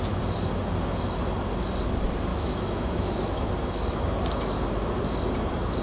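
A cricket chirping in a steady rhythm, about two chirps a second, over a faint background hiss.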